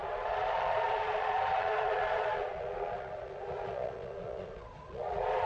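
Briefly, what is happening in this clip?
Two long blasts on a steam locomotive whistle.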